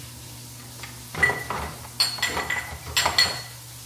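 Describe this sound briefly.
Washing up at a kitchen sink.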